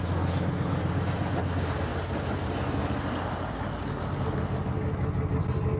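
Engine running steadily with a low pulsing hum, over a rushing noise, as a jet ski on a wheeled dolly is towed behind a pickup truck.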